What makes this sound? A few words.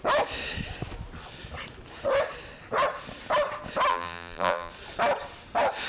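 dog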